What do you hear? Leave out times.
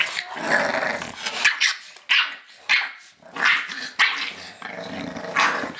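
An English bulldog mother and her puppy play-fighting, with irregular growls and short barks coming in bursts and brief pauses between them.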